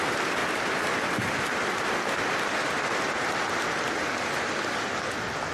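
Audience applauding in a large hall, steady at first, then dying away over the last couple of seconds.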